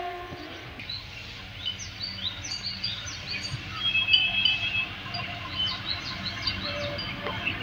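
Small birds chirping with many short, quick calls over a faint low rumble from a distant narrow-gauge locomotive approaching, which grows a little toward the end. The tail of a locomotive horn blast dies away right at the start.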